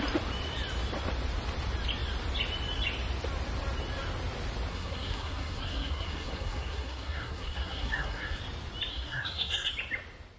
The white-winged chough (Corcorax melanorhamphos)
I just LOVE these birds and their amazing sounds. I often walk in the bush around here and come across groups of them. Despite my many experiences with these beautiful creatures this is the first time that I have actively gone out to capture their sound. I hope this is one of many recordings to come. It can only get better.
Recorded with an MS stereo set up using a sennheiser 416 paired with a MKH 30.
australia, australian-bird, birds, birdsong, chough, field-recording, forest, nature, white-winged-chough